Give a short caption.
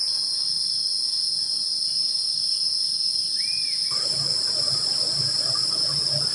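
Steady, high-pitched chorus of forest insects.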